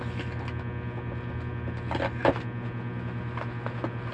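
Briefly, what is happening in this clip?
Steady low electrical hum, with scattered clicks and crinkles of packaging being handled as wrapping is pulled from a cardboard box.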